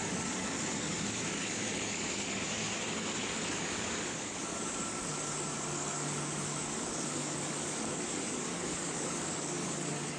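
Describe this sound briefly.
Rushing water of a rocky mountain stream tumbling over boulders in small cascades, a steady hiss and splash.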